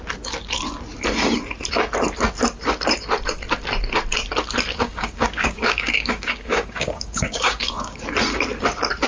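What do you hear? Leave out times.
A person chewing and crunching food close to the microphone: a steady run of small wet mouth clicks and smacks, with louder stretches of crunching a few times.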